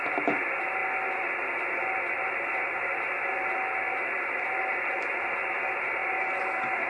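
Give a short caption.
A 2-metre amateur radio transceiver on SSB gives a steady, band-limited receiver hiss.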